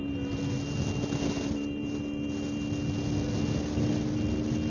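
KTM Duke motorcycle engine running at a steady cruising speed, its note holding level, with wind and road noise rushing over the microphone.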